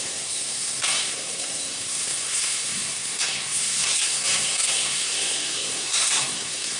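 Flank steak strips and sliced onion and green bell pepper sizzling steadily on a Blackstone flat-top griddle, with metal spatulas scraping across the griddle top several times as the meat and vegetables are pushed and turned.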